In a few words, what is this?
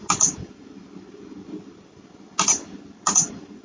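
computer mouse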